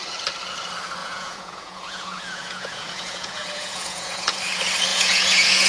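Electric RC dirt bike's motor and drivetrain whining as it runs across grass, faint at first and growing louder over the last second or so as the bike comes close. A few small clicks are heard along the way.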